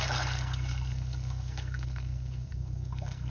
Georgioupoli, Crete, amongst the stones
small microphones amongst the jetty stones